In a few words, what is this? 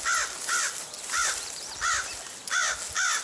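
crow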